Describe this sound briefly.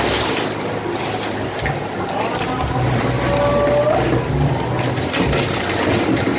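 Hands rummaging inside a cardboard box, rustling packing paper and plastic wrap, with a few light knocks as wrapped items shift.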